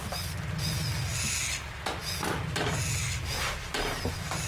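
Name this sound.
buzzer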